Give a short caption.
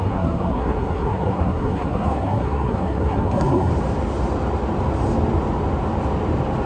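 Car engine and road rumble heard from inside the cabin.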